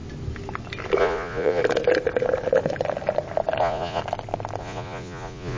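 Water pouring in a stream into an enamel mug, with spattering clicks and a ringing note that rises in pitch as the mug fills.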